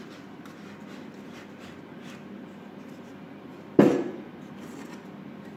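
Wooden cart wheels handled on a workbench: light rubbing and scraping of wood, then one sharp wood-on-wood knock about four seconds in as a wheel is put onto the cart's axle, and a faint tap near the end.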